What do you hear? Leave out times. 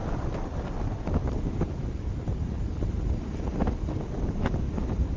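Heavy wind buffeting on the microphone of a two-wheeler cruising along a highway, over the rumble of the ride.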